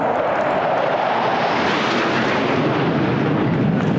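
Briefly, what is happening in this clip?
Military aircraft flying over.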